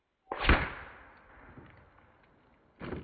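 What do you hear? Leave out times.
.22 LR rifle firing CCI segmented hollow points.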